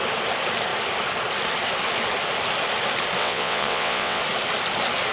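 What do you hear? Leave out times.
Rain-swollen woodland stream rushing over rocks and small cascades: a steady, full rush of water high after several days of rain.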